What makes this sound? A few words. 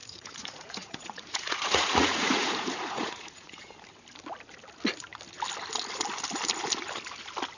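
dog splashing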